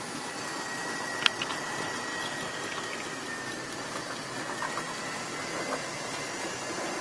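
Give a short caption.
Tri-ang or Lima model train running round the layout.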